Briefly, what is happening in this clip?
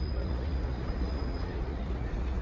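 Street ambience.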